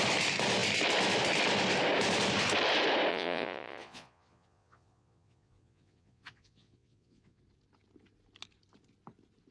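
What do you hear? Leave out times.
Sustained automatic gunfire in a film battle scene.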